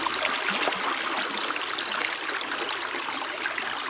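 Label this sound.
running water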